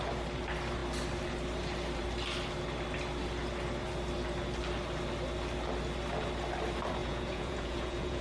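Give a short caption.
A large spoon stirring potato salad in a plastic bowl, with a few faint scrapes and taps scattered through, over a steady kitchen hum.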